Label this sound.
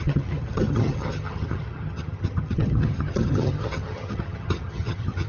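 tennis ball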